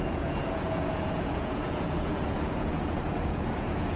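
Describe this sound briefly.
Steady rumble and hiss of distant road traffic, without a break.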